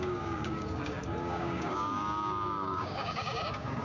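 A goat bleating once, a single call of about a second starting about two seconds in, the loudest sound, with people talking in the background.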